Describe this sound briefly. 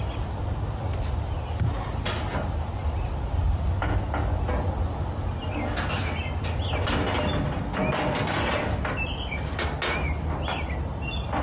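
Sheet-metal panels of a gas grill cabinet being handled and fitted together: scattered clanks, knocks and scrapes of thin painted steel.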